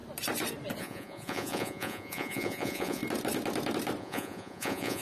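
Two metal spatulas chopping strawberries into ice cream base on a rolled-ice-cream cold plate: a rapid, irregular run of sharp metal-on-metal knocks against the frozen steel pan.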